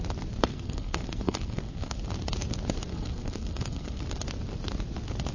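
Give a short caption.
Crackling wood fire: frequent irregular pops and crackles over a steady low rumble of the flames, with a couple of louder pops.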